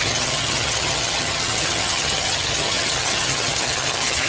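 Steady hard rain falling, an even hiss of drops hitting the ground and surfaces.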